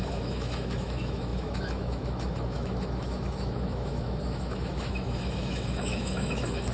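A guinea pig chewing celery, with faint crunching clicks now and then over a steady low hum.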